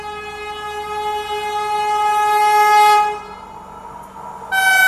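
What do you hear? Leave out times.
Vande Bharat Express electric train passing close by. It sounds its horn in a long blast that grows louder as it approaches.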